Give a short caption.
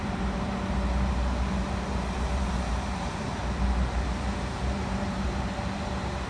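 A steady engine hum over a continuous rumbling, rushing noise.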